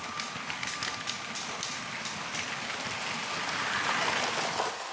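LEGO train running along its plastic track: a steady motor whir with a run of sharp clicks, about three a second, over the first couple of seconds. The sound grows louder about four seconds in and begins to fade at the very end.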